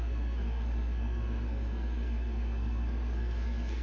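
A steady low electrical or mechanical hum with faint steady higher tones above it, running evenly with no breaks or other events.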